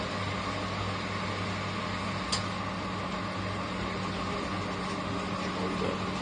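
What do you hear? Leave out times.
Early-1970s V-Zug Adora 4 front-loading washing machine running its wash, the drum turning the laundry through the water with a steady motor hum.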